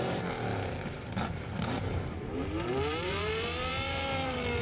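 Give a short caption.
BMW M5's V10 engine revving hard under load in a tug of war, with several quick rises in pitch.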